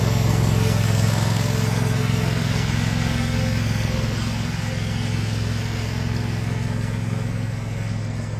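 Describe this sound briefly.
A 25 hp Murray Performance GT garden tractor engine running steadily as the tractor is driven along.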